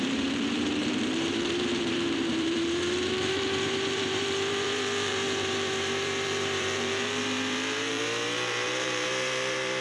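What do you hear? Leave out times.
Pro Stock four-wheel-drive pulling truck's engine at full throttle pulling the sled.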